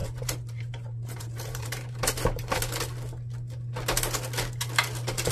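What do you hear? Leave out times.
Irregular clicks, taps and knocks of the printer's plastic housing being handled and tugged at as a cover is worked loose, over a steady low hum.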